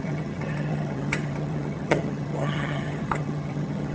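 Razor knife cutting through a thin plastic standoff tab, giving a few sharp clicks as the blade snaps through, the loudest about two seconds in, over a steady low hum.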